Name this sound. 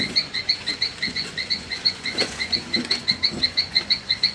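frog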